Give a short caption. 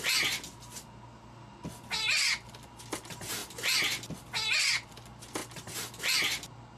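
Kittens meowing.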